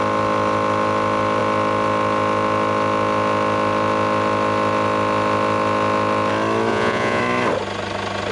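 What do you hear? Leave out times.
Thumper Max Dual MkII portable air compressor running steadily under load, inflating a 4x4 tyre, with a constant pitched motor-and-pump hum.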